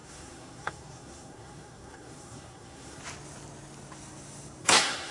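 A handheld firework tube, of the air-bomb kind, fires one sharp, loud shot about five seconds in. Before it there is only a low steady hum and faint outdoor background.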